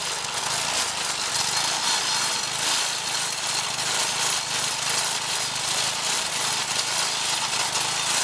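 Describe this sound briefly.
Edger-turned-stump-grinder, a Briggs & Stratton 4.5 hp vertical-shaft engine driving a 10-inch carbide-tipped saw blade, running under load as the blade grinds into a hard mulberry stump: a steady, continuous grinding rasp over the engine's hum.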